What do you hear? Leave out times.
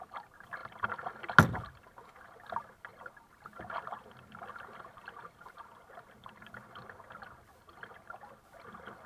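Double-bladed kayak paddle stroking and splashing as a sit-on-top kayak moves through shallow sea water, with water slapping along the hull.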